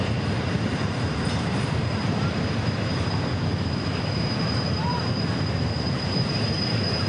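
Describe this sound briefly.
Freight train cars of an intermodal train rolling past, with a steady rumble of wheels on the rails. Thin, high wheel squeal runs over it as the wheels grind against the rail on the tight curve.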